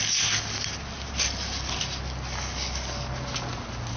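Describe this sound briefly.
Fire crackling in a metal burn barrel.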